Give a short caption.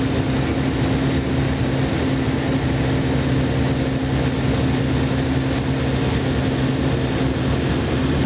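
Ultralight aircraft's piston engine and propeller droning steadily, heard from inside the cockpit, with no change in pitch or level.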